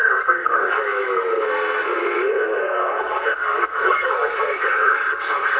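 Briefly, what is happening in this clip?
Lower-sideband voice traffic received on a Uniden Bearcat 980SSB CB radio on channel 38, heard through its speaker: several distant stations talking over one another, garbled, over a steady band hiss.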